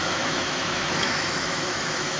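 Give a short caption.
Polypropylene baler twine extrusion line running: a steady, even machine noise.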